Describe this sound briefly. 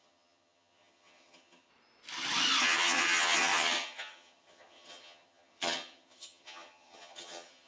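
Cordless impact driver driving screws into the folded aluminium composite panel corner.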